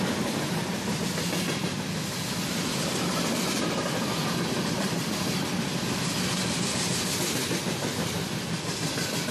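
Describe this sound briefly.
Freight train cars rolling past, steel wheels clicking over the rail joints in a quick, uneven stream over a steady rumble.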